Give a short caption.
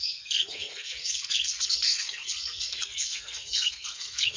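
A flock of budgerigars chattering, a dense, unbroken mass of high chirps and warbles from many birds at once.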